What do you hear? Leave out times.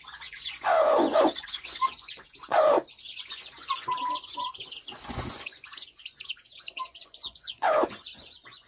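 Chickens clucking.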